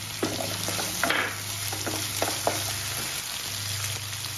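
Grated ginger, garlic-chilli paste and a green chilli sizzling in hot oil in a nonstick kadhai. A slotted spatula stirs and scrapes the pan a handful of times between about a half and two and a half seconds in.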